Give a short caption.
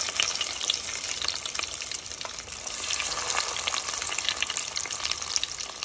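Chicken nuggets deep-frying in hot oil in a stainless steel pot.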